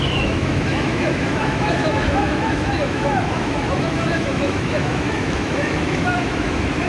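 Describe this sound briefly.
Steady rushing of floodwater from an overflowing creek pouring through the streets, with faint voices of people talking in the distance over it.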